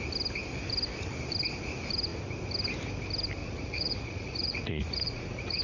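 Crickets chirping at night: a short pulsed chirp repeating evenly, a little under twice a second, over a fainter steady insect trill. A brief breath sound comes about four and a half seconds in.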